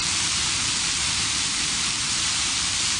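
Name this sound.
stream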